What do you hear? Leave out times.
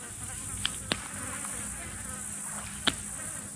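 Flies buzzing around dead fish, the drone wavering and coming and going as they pass close by, over a steady high insect hiss. About ten sharp clicks are scattered through.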